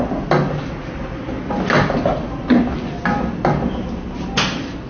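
A wooden spoon knocking and scraping against a metal cooking pot while stirring a vegetable mix of peas and corn: a series of separate sharp knocks, about seven, with faint rustling between.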